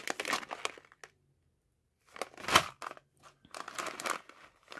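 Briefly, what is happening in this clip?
Plastic-wrapped pouch of hard wax beads crinkling in irregular bursts as it is handled and turned over.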